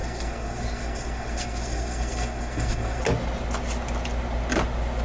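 Two short taps about a second and a half apart, starting about two and a half seconds in, from trading cards and foil packs being handled and set down on a table, over a steady low hum.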